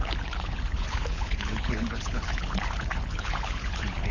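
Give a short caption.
Double-bladed kayak paddle splashing and water dribbling off the blades with each stroke, as an inflatable kayak is paddled through calm water. Faint and continuous, with a steady low rumble underneath.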